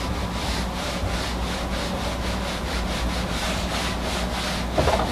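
A whiteboard eraser rubbing marker off a whiteboard in quick back-and-forth strokes, about two to three a second.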